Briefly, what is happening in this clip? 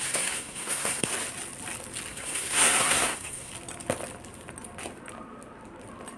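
Plastic packaging, a courier mailer and the clear plastic wrap around a handbag, crinkling and rustling in irregular bursts as it is opened and pulled away by hand.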